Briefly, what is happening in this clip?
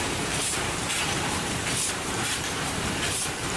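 Automatic paper bag sewing machine line running at speed.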